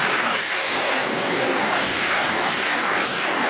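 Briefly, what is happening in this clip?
A pressure washer sprays a jet of water against an alloy wheel and its tyre. It makes a steady, loud hiss whose tone shifts as the jet moves over the wheel.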